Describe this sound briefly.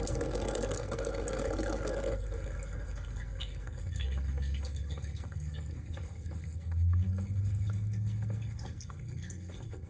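Engine oil running and dripping into an open drain pan while the oil filter is unscrewed by hand.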